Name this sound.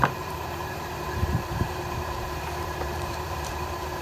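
impact wrench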